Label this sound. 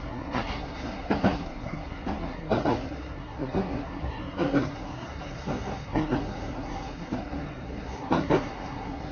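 train wheels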